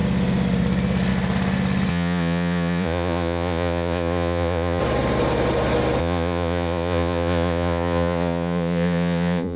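Tractor engine running steadily while the tractor plows snow with a grader blade. The engine sound changes abruptly about three seconds in and falls away just before the end.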